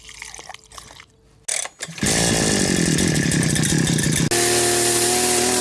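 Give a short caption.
Liquid trickles into a plastic funnel.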